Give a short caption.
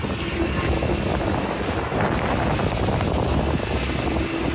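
Wind buffeting the microphone over a boat's motor running steadily and water washing past the hull.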